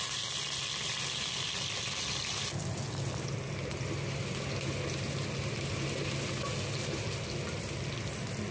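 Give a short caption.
Hands mixing spiced meat in a metal bowl.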